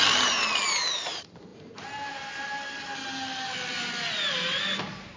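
Corded electric drill drilling through the fixing holes of a metal latch plate into a PVC door edge. It runs in two bursts with a short stop about one and a half seconds in, and its whine falls in pitch as each burst winds down.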